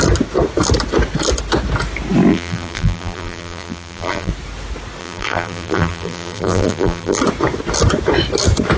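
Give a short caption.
Ratchet with a 17 mm socket clicking in runs of rapid clicks as the seatbelt's bottom anchor bolt is unscrewed.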